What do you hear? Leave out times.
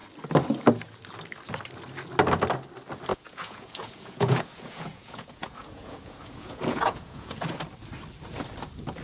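Wet laundry being handled in a Lavario portable clothes washer's plastic bucket and basket: irregular wet slaps, rustles and plastic knocks as the soaked clothes go into the bucket and the basket is pressed down on them to squeeze out water.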